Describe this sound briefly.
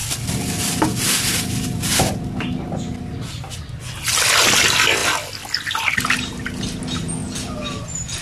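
Water splashing and sloshing as raw milkfish pieces are washed by hand in a pan. Cats meow several times in short, falling calls, and there are faint high chirps.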